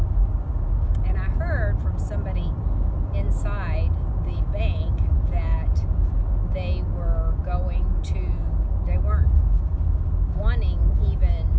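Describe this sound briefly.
Steady low road and engine rumble heard inside a moving car's cabin, with a woman's voice talking at intervals over it.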